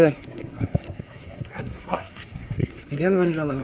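A man talking in short phrases with pauses, and a few sharp clicks between them, the loudest about a second in.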